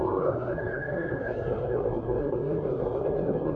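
A high whine rises over about a second, holds steady for a moment and then fades. Under it runs the steady rush of wind and tyres from a bicycle riding along a city street.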